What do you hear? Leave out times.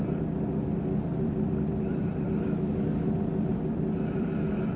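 Steady low hum of a running kitchen appliance.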